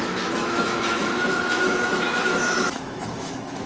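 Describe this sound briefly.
Treadmill running at walking speed: a steady motor whine and belt hum under the regular thud of footsteps on the belt.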